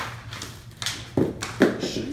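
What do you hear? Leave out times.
Practice butterfly swords clacking against each other in a quick, irregular series of knocks as two people spar.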